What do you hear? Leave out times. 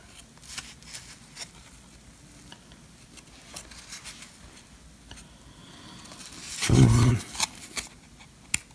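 1990 Fleer basketball cards being handled and flipped through: soft cardboard rustling and scraping with a few sharp clicks.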